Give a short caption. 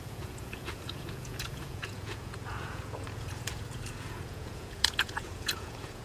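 Close-up eating sounds: chewing and crunching of raw lettuce wrapped around rice noodles.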